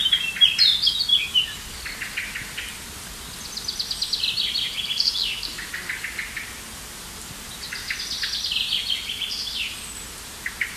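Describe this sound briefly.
Songbirds singing, more than one bird.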